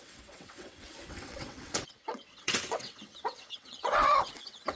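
A mother hen with chicks giving a loud squawking cluck about four seconds in as she is held and lifted from her box, after a few faint knocks and rustles of handling.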